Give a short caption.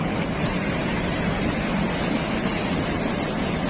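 Muddy floodwater pouring and churning over the surplus weir of an overflowing village tank, a steady loud rush of turbulent water: the tank is full to the brim after heavy rain.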